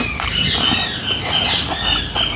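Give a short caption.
A small bird chirping.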